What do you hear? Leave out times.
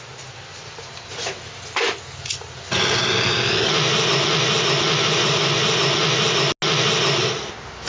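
Scattered clicks and clinks of small metal tools handled on a workbench.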